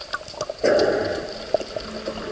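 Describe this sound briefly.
Muffled underwater water noise picked up by a submerged camera, uneven, with a few sharp clicks.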